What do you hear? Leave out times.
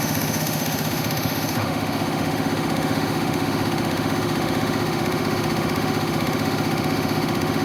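Front-loading washing machine spinning a load of towels at a steady speed: an even motor whine over the hum of the spinning drum.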